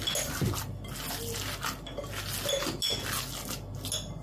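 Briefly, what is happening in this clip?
Hands squeezing and kneading raw minced lamb mixed with chopped onion and herbs in a glass bowl.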